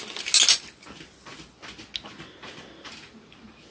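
Metal finger blades of a handmade Freddy Krueger-style glove clinking against each other as the fingers flex: a sharp clink at the start and a couple more about half a second in, then a few faint ticks.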